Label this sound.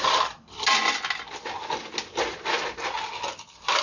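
ice cubes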